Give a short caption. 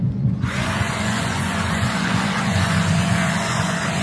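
Corded electric hedge trimmer running faintly with a steady motor buzz as it cuts weeds.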